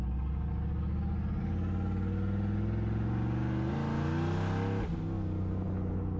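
Turbocharged pickup truck engine heard from inside the cab, its revs climbing steadily under hard acceleration for about three seconds, then dropping abruptly about four and a half seconds in. This is a tuning pull into boost, run to check the added fuel enrichment.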